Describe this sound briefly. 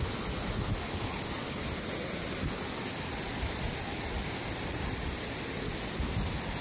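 Mountain stream rushing, a steady hiss of fast-moving water.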